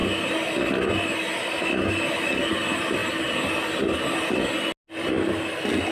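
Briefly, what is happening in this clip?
Hand-held electric mixer running at low speed, its beaters creaming butter and sugar in a plastic bowl: a steady motor hum with irregular scraping and clatter of the beaters.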